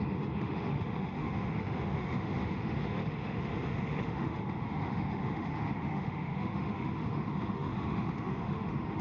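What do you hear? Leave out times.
Panavia Tornado jets' twin RB199 turbofan engines running steadily on the ground while the aircraft hold on the runway, short of take-off power: a deep, even rumble with faint steady whining tones above it.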